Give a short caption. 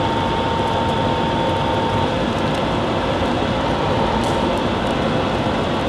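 A saucepan of Coca-Cola at a rolling boil, bubbling steadily as the water boils off, with a faint steady tone underneath.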